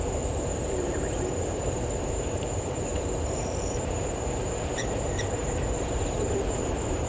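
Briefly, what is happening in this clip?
Insects trilling steadily at a high pitch as a continuous chorus, with short bird calls now and then.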